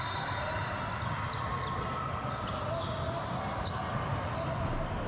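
A basketball bouncing on a gym court over steady crowd chatter, with short high squeaks scattered through.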